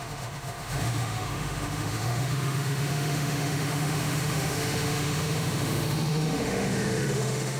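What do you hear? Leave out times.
1967 Ford Fairlane's 302 V8 running through its stainless-steel exhaust as the car drives off.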